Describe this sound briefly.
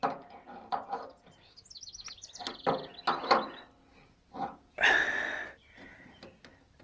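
Scattered metal clinks and knocks of hand tools working the belt-tension adjuster and mounting bolts on a sawmill's engine mount.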